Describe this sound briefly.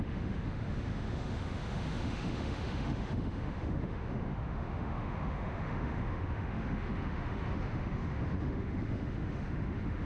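Steady car and traffic road noise while driving through city streets, with some wind on the microphone.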